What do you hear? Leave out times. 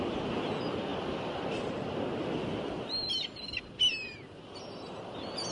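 Wild birds chirping from the shore over a steady outdoor hiss.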